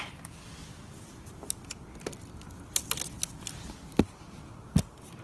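Scattered sharp clicks and taps over a faint steady hiss, the two loudest about four and five seconds in.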